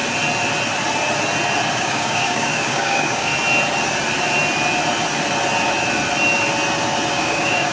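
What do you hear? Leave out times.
Stretch film machines running steadily: a constant machine noise with several steady whining tones held throughout.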